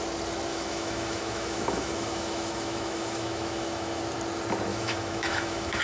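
Minced garlic sizzling steadily in hot oil in a frying pan, being fried until fragrant. A few sharp clicks come in the last couple of seconds as a spatula stirs it.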